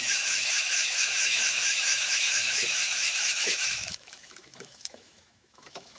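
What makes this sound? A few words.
fishing reel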